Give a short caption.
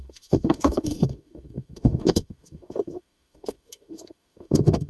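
Handling noise from metal tool parts: irregular clicks, knocks and clinks, with scraping and rubbing as parts are fitted and shifted on a wooden workbench. There is no running motor.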